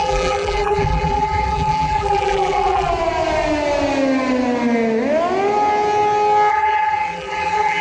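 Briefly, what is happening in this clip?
Civil-defence air-raid sirens wailing.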